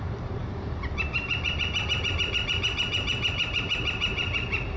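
Red-shafted northern flicker giving its long call: a rapid, even series of loud notes, about seven a second, starting about a second in and lasting around three and a half seconds.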